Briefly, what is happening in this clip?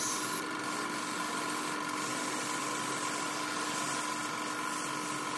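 A run of workshop tool sounds that change abruptly several times.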